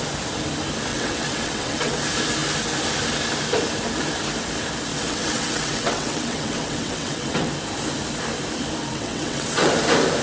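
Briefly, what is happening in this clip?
Burgers sizzling on a gas barbecue grill, a steady hiss.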